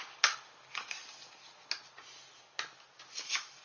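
A plastic card worked under the plastic screen bezel of an Acer laptop, prying at its snap latches: a few faint, scattered plastic clicks and light scrapes.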